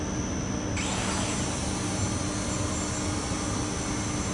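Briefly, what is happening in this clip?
Small SJRC quadcopter drone's propellers buzzing steadily in flight, a steady hum with a high whine over it.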